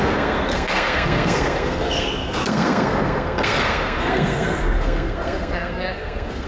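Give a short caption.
A squash rally.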